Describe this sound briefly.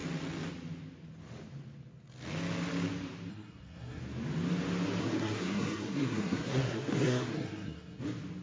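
Monster truck engine revving hard in repeated surges.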